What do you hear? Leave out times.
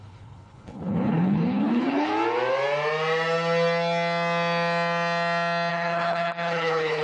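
Federal Signal SD-10 outdoor warning siren sounding the attack signal.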